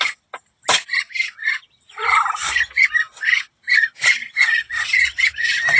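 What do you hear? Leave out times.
Newly hatched Muscovy ducklings peeping.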